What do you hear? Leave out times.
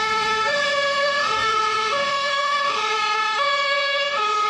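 German two-tone fire-truck siren (Martinshorn) on a GW-L2 logistics truck, alternating between a high and a low note.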